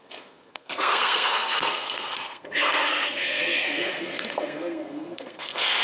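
Loud hissing, crackling noise for a lightning strike, starting about a second in. It fades after a couple of seconds and swells again near the end, with a couple of sharp clicks.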